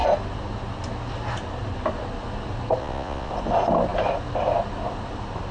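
Scattered metal clinks and taps of short steel bolts being handled and clamped in the vise of a horizontal metal-cutting bandsaw, with a sharp click about two and a half seconds in and a louder cluster of clanks about a second later.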